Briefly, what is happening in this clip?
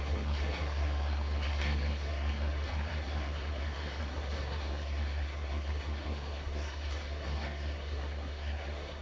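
Broad-gauge passenger train rolling away along the track: a steady rumble and wheel noise slowly fading, with a few faint clicks.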